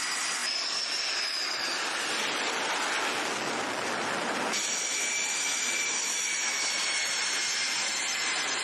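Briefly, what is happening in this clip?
Aircraft engines on an aircraft carrier's flight deck: a steady loud roar with high turbine whines, changing abruptly at several cuts.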